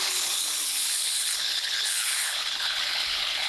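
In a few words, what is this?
angle grinder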